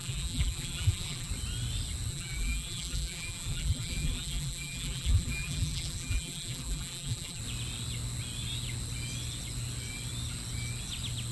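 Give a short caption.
Outdoor ambience.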